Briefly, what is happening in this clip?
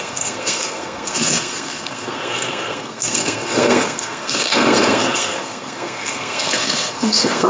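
Kitchen knife digging and scraping into potting soil mixed with vermiculite, in short irregular gritty strokes.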